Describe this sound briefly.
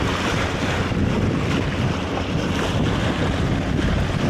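Wind buffeting the microphone and water rushing past the hull of an Albin Accent sailboat under sail.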